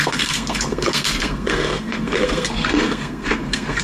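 A person chewing a strawberry Kinoko no Yama chocolate snack, its cracker stem crunching in a run of faint, irregular small clicks.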